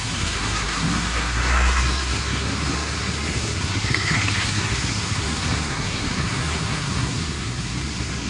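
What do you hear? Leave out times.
A heavy vehicle's engine running.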